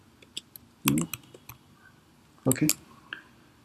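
Several faint, scattered clicks of a computer mouse and keyboard, with a louder short sound about half a second in and a spoken 'okay' near the end.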